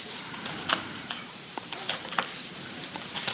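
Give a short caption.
Thin Bible pages being turned, a scatter of soft paper rustles and flicks.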